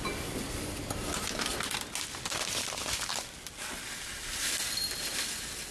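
Crinkling and rustling of a plastic panko breadcrumb bag being handled as crumbs are poured into a bowl, in a dense run of sharp crackles for a couple of seconds and a few more a little later.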